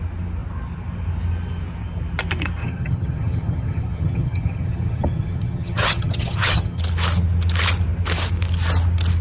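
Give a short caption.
Close handling sounds.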